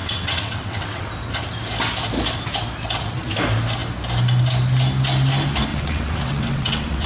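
Light, irregular metallic clicks of a lug nut being spun by hand onto a wheel stud against a new brake rotor. A low steady hum comes in about halfway through.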